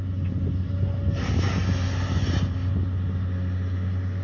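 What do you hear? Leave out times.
Tracked excavator's diesel engine running steadily while its bucket pushes over a tree.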